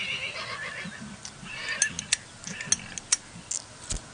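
A horse whinnies at the start, with a shorter call about two seconds in, followed by a run of sharp clicks and knocks over the next two seconds.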